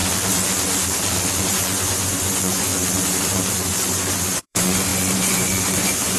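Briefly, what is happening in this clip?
Ultrasonic cleaning tank running with the water cavitating: a steady hiss over a low hum that starts abruptly.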